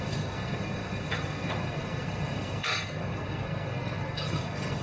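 Steady low hum of a running oven fan, with a few light kitchen knocks and one sharp metallic clank of a stainless steel saucepan about three seconds in.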